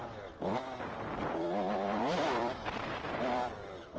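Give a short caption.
KTM 85 SX two-stroke motocross engine revving hard and dropping off again and again as the bike is ridden on a dirt track.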